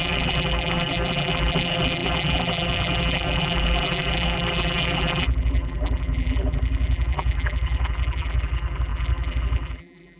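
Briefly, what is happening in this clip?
Vehicle engine running loudly, heard from inside a vehicle driving on a gravel road.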